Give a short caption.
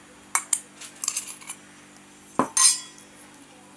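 Irregular metal clinks and knocks of utensils against a stainless-steel mixer-grinder jar as a lump of jaggery is tipped and scraped in onto boiled mango pieces.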